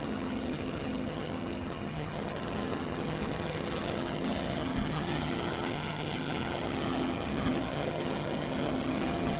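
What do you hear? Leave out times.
Fly Wing FW450 V2 electric RC helicopter in flight on a 3S LiPo: the steady whine and buzz of its motor and rotor.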